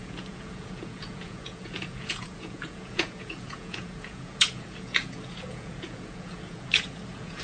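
Close-miked chewing and biting of sweet chili chicken wings: irregular wet mouth clicks and smacks, a few of them sharper and louder, over a low steady room hum.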